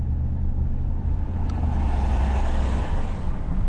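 Car driving along a city street, heard from inside the cabin: a steady low engine and road rumble, with tyre hiss swelling up about two seconds in and easing off again near the end.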